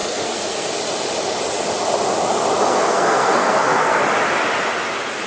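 Ocean surf breaking on a beach: the rush of the water swells to a peak about halfway through, then fades.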